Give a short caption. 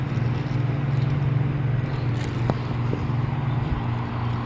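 A steady low mechanical hum, like a motor or engine running, with a faint even hiss above it.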